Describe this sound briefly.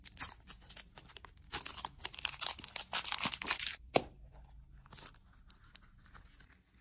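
Crinkly plastic candy wrapping being torn and unwrapped by hand as a lollipop is opened. The crinkling comes in bursts.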